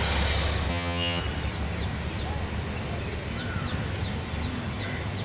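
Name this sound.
bird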